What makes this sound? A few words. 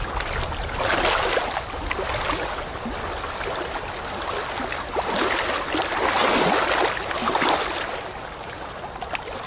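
lake waves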